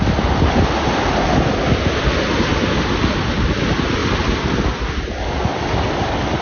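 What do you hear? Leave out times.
Small sea waves washing in and breaking at the shoreline.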